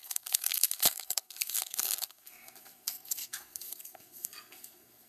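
A foil baseball-card pack wrapper crinkling and tearing open for about two and a half seconds, then only faint rustling as the cards are handled.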